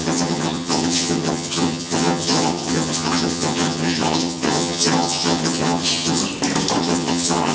Differdange, Luxembourg - Water on metal
In an underground mine, in the middle of a tunnel, water is falling on a rotten sheet metal.
Hussigny-Godbrange, France, 28 March 2016, 09:40